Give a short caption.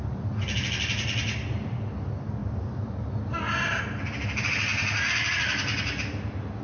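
Crows cawing in a series of calls.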